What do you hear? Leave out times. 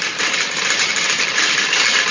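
Shopping cart rolling over a hard store floor, its wheels and wire basket rattling in a steady, dense clatter.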